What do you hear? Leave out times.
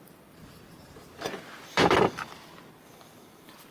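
Small metal parts of an air start valve knocking and clattering as they are handled and greased. There are three short bouts of sharp knocks.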